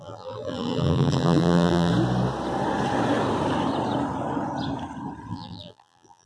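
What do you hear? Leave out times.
A car drives past close by.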